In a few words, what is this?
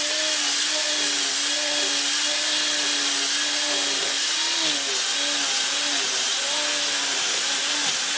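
sander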